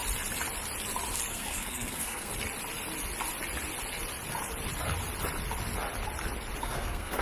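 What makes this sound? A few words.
footsteps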